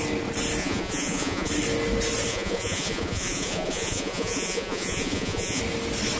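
Steady noise of factory machinery: a hiss that pulses about twice a second, over a low steady hum tone.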